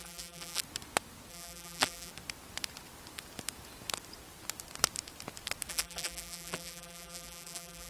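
Small wood fire burning in a compact camp stove, crackling with scattered sharp pops and ticks, several a second at no steady rhythm.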